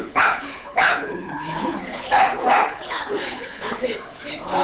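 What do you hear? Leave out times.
A dog barking repeatedly off camera: about ten short barks at uneven intervals.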